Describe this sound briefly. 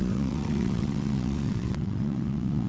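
Vehicle engine running steadily throughout, a loud continuous drone whose pitch shifts only slightly.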